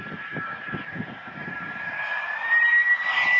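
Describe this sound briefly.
Radio-controlled J-10 model jets flying overhead, their engines giving a steady high whine.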